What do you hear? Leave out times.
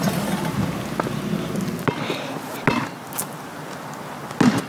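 A basketball bouncing on concrete: about half a dozen separate sharp bounces at uneven intervals.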